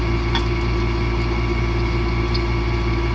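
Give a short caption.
A steady low mechanical hum with a few fixed tones in it, unchanging throughout, with a few faint clicks of a spoon and fork against the food box.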